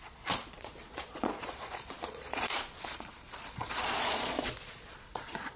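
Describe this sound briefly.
A small cardboard box being opened by hand and a bubble-wrapped flashlight slid out of it: sharp cardboard clicks and scrapes.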